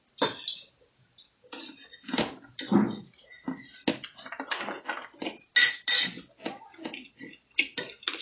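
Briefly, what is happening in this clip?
Close-up eating sounds: wet chewing and lip smacks of rice and potato curry, with fingers squishing and mixing rice on a stainless steel plate. Irregular short clicks throughout.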